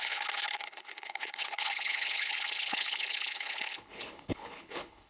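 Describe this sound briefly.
Fine-bladed hand saw, like a jeweller's saw, cutting a small metal tube clamped in a vise, in quick uneven rasping strokes.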